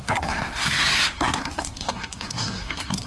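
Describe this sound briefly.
Cat chewing dry kibble close to the microphone: a run of small crunches and clicks.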